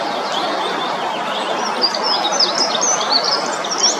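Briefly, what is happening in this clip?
Small songbirds chirping and twittering.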